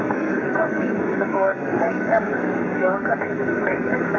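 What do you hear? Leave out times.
Boeing 737 cabin noise while taxiing after landing: the jet engines run at a steady low hum with a thin high whine over it. Indistinct voices talk over the engine noise.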